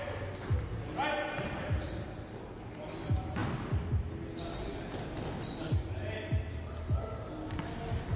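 A basketball bounced on a hardwood gym floor, about ten dull thumps at uneven spacing, with high squeaks from sneaker soles and players' shouts echoing in a large hall.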